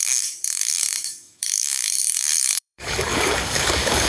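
A ratcheting, clicking mechanical sound in three bursts of about a second each, each starting and stopping sharply. About three seconds in it gives way to a steady outdoor wash of wind and water.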